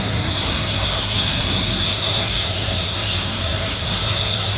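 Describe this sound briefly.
Steady outdoor background.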